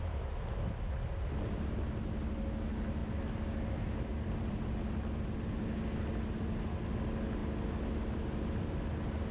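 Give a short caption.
Steady engine and road noise of a vehicle driving on the road.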